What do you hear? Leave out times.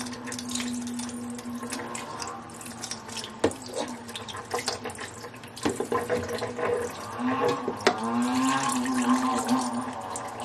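Kitchen tap running into a stainless steel sink while raw chicken is rinsed and trimmed with a knife under the stream, with a few sharp knocks scattered through.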